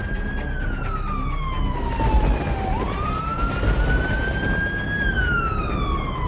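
Emergency siren wailing, its pitch sliding slowly down, up and down again, each sweep lasting about two and a half seconds. Underneath it is a steady low rumbling noise.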